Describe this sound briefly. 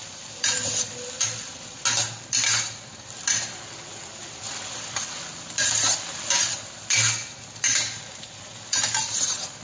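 A metal spatula scraping and knocking against a stainless steel wok as sweet potato leaves are stir-fried, in short irregular strokes over a steady sizzle.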